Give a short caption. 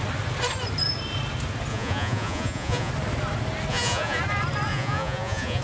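Busy market-street din: motorbike engines running past as a steady low rumble, a short horn toot, and the talk of vendors and shoppers throughout.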